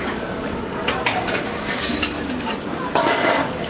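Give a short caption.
Restaurant kitchen clatter: stainless-steel bowls and utensils clinking and clanking now and then over a steady background hiss.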